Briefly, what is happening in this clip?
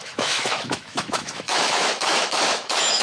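Semi-automatic pistol fired in rapid strings of shots, each crack echoing briefly.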